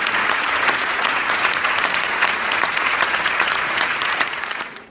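A large audience applauding with dense, continuous clapping that cuts off suddenly just before the end.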